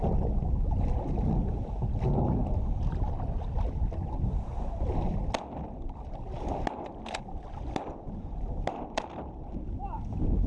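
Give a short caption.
Shotgun fire from a layout boat.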